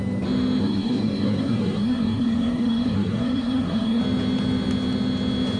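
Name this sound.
3D printer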